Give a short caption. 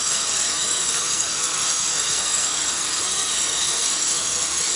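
Sawmill saw cutting lengthwise through an old, very hard coconut-palm log as the log is fed past the blade: a steady, unbroken hissing cut with no pauses.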